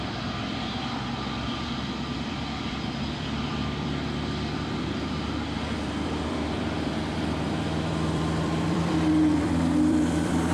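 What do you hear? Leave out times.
Bombardier CS300 airliner's Pratt & Whitney PW1500G geared turbofans running at taxi power, a steady jet noise with a low hum.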